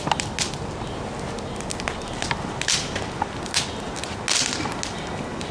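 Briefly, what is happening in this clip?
Wood fire crackling in a fire pit, with irregular sharp pops.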